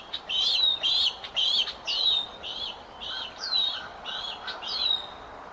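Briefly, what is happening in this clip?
Rapid, repeated high bird calls.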